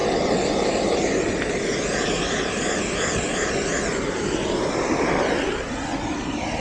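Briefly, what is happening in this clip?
Handheld gas torch flame burning with a steady rushing hiss.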